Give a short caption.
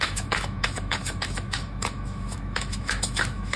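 A tarot deck being shuffled by hand: a steady run of irregular card clicks and flicks.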